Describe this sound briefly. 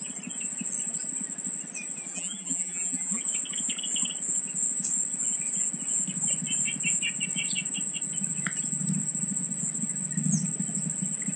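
A steady, high-pitched insect chorus, crickets or cicadas, drones throughout. Scattered short chirps and trilled calls of small birds sound beneath it.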